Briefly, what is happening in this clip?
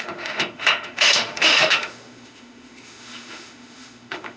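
Metal fittings clinking and rattling in three bursts of handling as a light fixture and its mounting hardware are fitted in place, over a steady low hum.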